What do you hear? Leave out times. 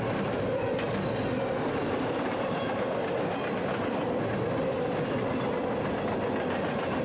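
A Norfolk Southern freight locomotive's multi-chime air horn sounds several short blasts.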